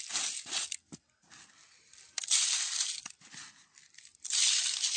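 Dry soil mixed with rice hull being spread and rubbed by hand into the cells of a plastic seedling tray: three scratchy, rustling bursts, each under a second, with quiet gaps between.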